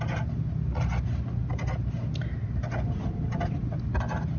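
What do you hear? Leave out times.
Black felt-tip permanent marker on paper.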